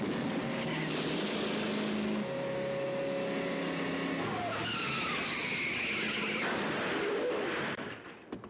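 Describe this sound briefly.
Car chase: a Buick LeSabre and a Chevrolet Impala running hard with engines at high revs and tyre noise.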